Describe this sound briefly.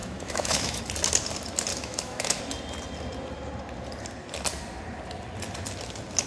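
Sketch pens being handled off to the side.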